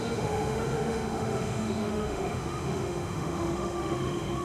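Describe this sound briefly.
Inside a London Underground 1992 Stock train car: steady running noise of wheels on rails.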